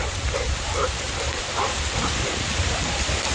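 Steady rain falling, an even hiss with no single loud event.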